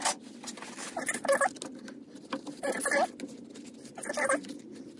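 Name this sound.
metal pick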